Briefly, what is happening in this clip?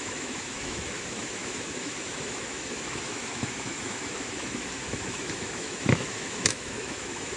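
Steady rushing of a flowing stream.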